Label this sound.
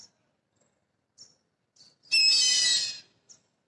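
kite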